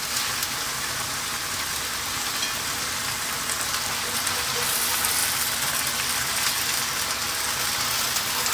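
Tomato and onion sauce sizzling steadily in a frying pan as water spinach leaves are piled in on top.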